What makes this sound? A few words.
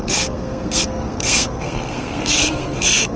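fishing reel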